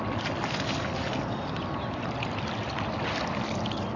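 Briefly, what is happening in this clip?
Steady noise aboard a small fishing boat on the water.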